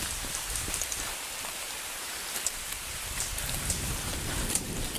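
Rain falling steadily, with scattered sharp ticks of drops close to the microphone. A low rumble builds about two-thirds of the way through.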